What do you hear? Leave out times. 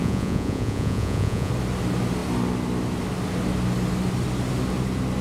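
A Cessna 172's piston engine and propeller drone steadily, heard from inside the cockpit on approach to land.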